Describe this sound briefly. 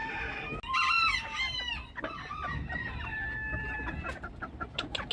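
Chickens clucking and calling, with roosters crowing several times.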